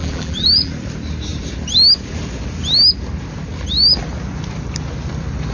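A hawk on a falconer's glove giving a series of short, rising, shrill whistled calls, about one a second, five in all, stopping a little past three and a half seconds in. A steady low rumble runs underneath.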